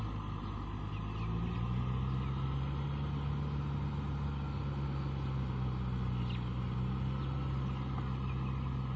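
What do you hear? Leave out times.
Farm tractor engine running steadily as the tractor tills a flooded rice paddy with a rotavator.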